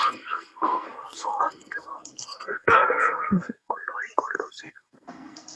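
A man quietly whispering and muttering under his breath in short, broken phrases.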